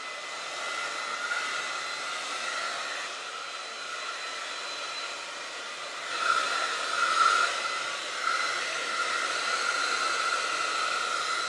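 Hand-held hair dryer running steadily, a rushing blow with a steady whine. It gets louder about six seconds in, then fades near the end.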